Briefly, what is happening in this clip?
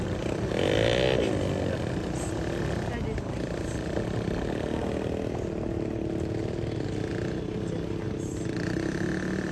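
Small engines of a youth side-by-side UTV and a child's dirt bike running steadily as they ride off down a gravel drive.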